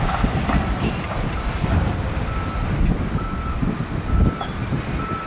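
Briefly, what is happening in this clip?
Heavy diesel dump trucks and a wheel loader running. Rock and dirt clatter as loads slide off raised dump beds.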